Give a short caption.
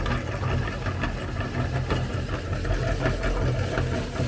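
Belt-driven meat grinder running steadily as it grinds hard sandwich cookies into crumbs, a low mechanical hum with a dense rattling texture.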